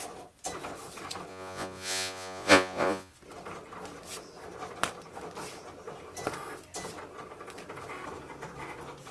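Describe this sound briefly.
Paper sticker sheets being handled and flipped through while being counted, giving soft rustles and small taps.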